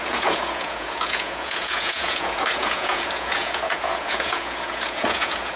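Thin plastic shrink-wrap being peeled off a cardboard box and crinkled by hand, in irregular crackles and rustles.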